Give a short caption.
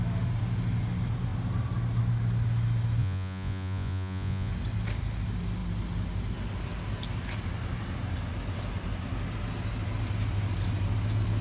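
1996 Chevrolet Impala SS's 5.7-litre LT1 V8 idling: a steady low exhaust rumble that swells and eases a little, with a few faint clicks over it.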